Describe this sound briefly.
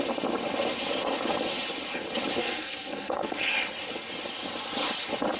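Snowboard sliding and turning through powder snow: a steady hiss with louder scraping rushes as the board carves.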